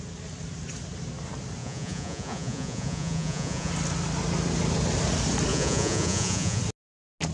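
A motor engine running steadily with a low hum, growing louder over several seconds, then cut off abruptly near the end before a quieter hum returns.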